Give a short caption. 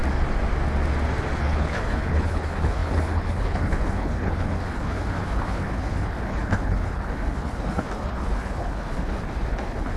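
Wind buffeting the microphone outdoors: a low, uneven rumble that swells and eases.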